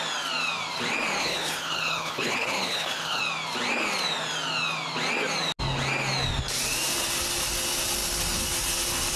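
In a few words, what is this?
pressure washer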